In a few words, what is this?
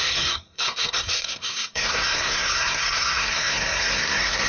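impact driver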